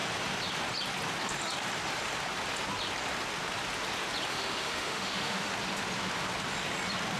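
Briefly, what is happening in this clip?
Steady rain falling, with scattered short bird chirps over it.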